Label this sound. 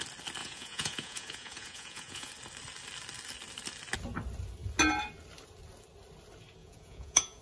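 frying egg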